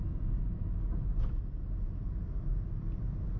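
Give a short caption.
Steady low rumble of engine and road noise inside the cabin of a Honda Brio driving at an even pace in third gear, with a few faint clicks.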